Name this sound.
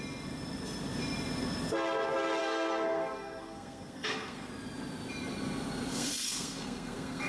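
train horn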